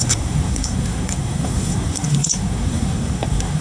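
Diagonal cutters snipping through the nickel strip that joins a lithium-ion cell to a power-bank circuit board: one short, sharp snip about two and a half seconds in, among faint handling clicks.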